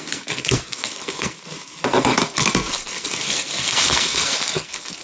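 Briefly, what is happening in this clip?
A taped cardboard shipping box being opened: a Swiss Army knife blade slits the packing tape, the tape tears and the cardboard flaps scrape and crinkle, among scattered handling knocks.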